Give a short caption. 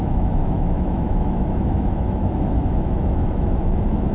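Car driving: a steady low rumble of road and engine noise with no sudden events.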